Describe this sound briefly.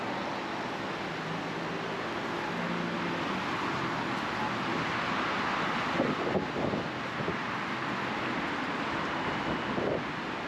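Steady road traffic noise from cars passing on a busy multi-lane street.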